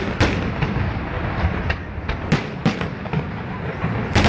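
Fireworks bursting overhead: an irregular run of sharp bangs over a steady rumble. Two come close together at the start, lighter ones follow, and the loudest cluster is near the end. Heard through a mobile phone's small microphone.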